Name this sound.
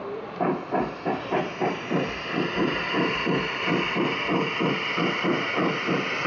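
model steam locomotive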